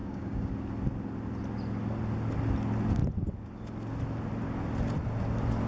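A motor vehicle's engine running with a steady low hum. It grows louder, dips briefly about three seconds in, then builds again.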